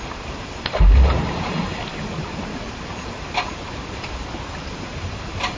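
Underwater sound picked up by a submerged trail camera in its housing: a steady hiss, a single heavy low thump about a second in with a short rumble dying away, then sharp clicks about every two seconds.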